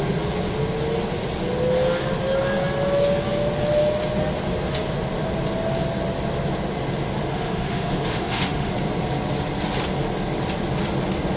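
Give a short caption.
Izukyu 2100 series electric train pulling away from a station, heard from inside the passenger car.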